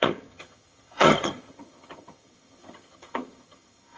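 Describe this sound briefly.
Plastic snap joints of a Daikin FTXA air conditioner's exhaust finger guard clicking free as a small screwdriver pries them apart.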